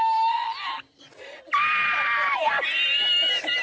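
A man's high-pitched, drawn-out laughter: long held squealing wails that break off about a second in, then resume and climb higher.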